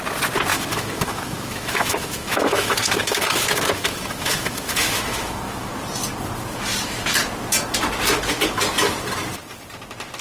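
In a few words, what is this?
adhesive film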